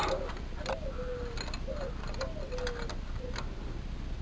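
Gear oil glugging out of the spout of a tipped plastic jerrycan into a cut-bottle funnel. Air gulps back into the can about every half second, each gulp a short, slightly dropping tone, with a few small clicks between.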